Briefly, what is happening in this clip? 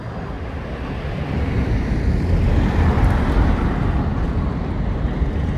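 Street traffic.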